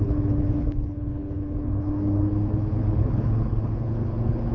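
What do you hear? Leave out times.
BMW E39 540i's 4.4-litre V8 with an aftermarket Reuter Motorsport exhaust, heard from inside the cabin while driving under load. The engine note climbs and eases slowly in pitch.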